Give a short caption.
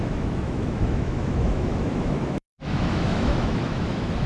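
Ocean surf breaking on a rocky shore: a continuous heavy rush of water that swells louder as waves break, with wind buffeting the microphone.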